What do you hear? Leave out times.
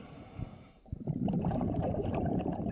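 Scuba diver breathing underwater through a regulator.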